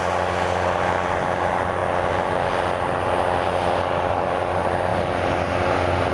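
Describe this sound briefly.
Twin-turbofan business jet on approach with its landing gear down, its engines giving a steady drone.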